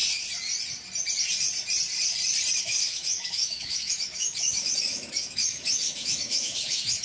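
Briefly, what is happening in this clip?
Many small aviary birds chirping and chattering together without a break, high-pitched.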